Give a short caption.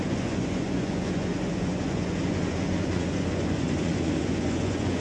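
Shri Ganesh threshing machine running steadily with a loud, even mechanical hum.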